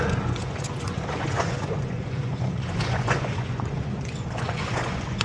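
Steady wind and water noise on a kayak, with scattered small clicks and taps as a lure is worked free of a speckled trout held in a landing net.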